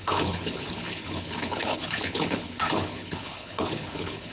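A metal ladle stirs and scrapes thick onion-tomato masala frying in oil in a metal pan, under a steady sizzle, with about six sharp scrapes and knocks against the pan. The masala is being sautéed until the oil separates.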